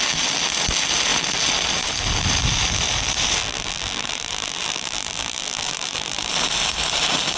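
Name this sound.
welding arc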